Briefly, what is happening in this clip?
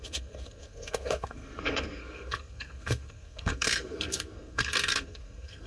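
Hands handling paper cut-outs and a small plastic item on a cutting mat.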